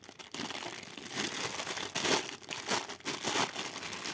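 Thin clear plastic bag crinkling unevenly as hands handle and pull it around the plastic parts sprues of a Mini 4WD model kit, loudest about two seconds in.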